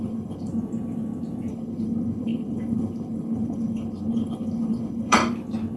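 Thin tomato sauce in a frying pan of chicken breasts bubbling and popping as it heats toward a boil, a steady patter of small ticks. About five seconds in comes a single sharp clink of a metal fork.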